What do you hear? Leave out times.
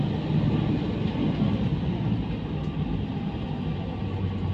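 Engine and running noise of a Mercedes-Benz O405N2 city bus, heard from inside the passenger cabin. The engine note holds steady.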